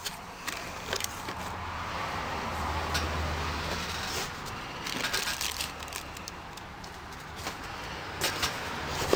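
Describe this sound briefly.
Cardboard shipping box being handled and opened: a string of clicks, scrapes and rustles as the flaps are worked open.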